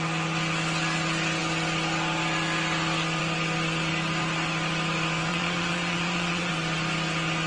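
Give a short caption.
Electric woodworking jointer running with a steady, constant-pitch motor hum while boards are fed across its cutterhead, adding a hissing cutting noise.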